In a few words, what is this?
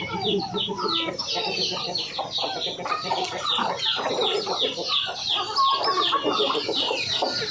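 chicken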